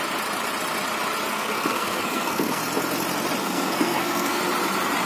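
Mahindra 555 tractor diesel engine idling steadily.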